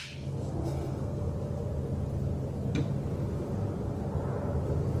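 Aluminium rail channels fitted with teak strips being handled: one sharp metallic clink just after the start and a lighter knock about three seconds in, over a steady low hum.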